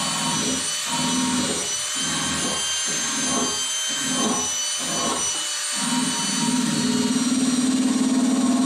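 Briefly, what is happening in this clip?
Small cordless power tool running with a steady high whine while it cleans a brake line before the line is cut, the lower grinding varying as it presses on the line.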